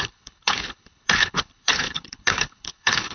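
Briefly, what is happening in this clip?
Spring-loaded jumping stilts clacking on asphalt with each stride.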